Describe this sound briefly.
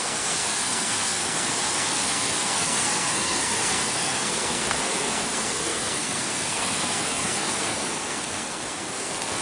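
Small waterfall: a steady rush of falling water.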